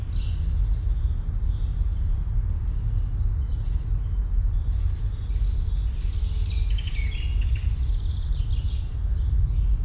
Friedhof Columbiadamm, Berlin - cemetery, spring ambience
Berlin, Alter Garnisonsfriedhof, cemetery ambience in early spring, birds, deep drone of near and distant traffic, cars, aircrafts, trains
(SD702, DPA4060)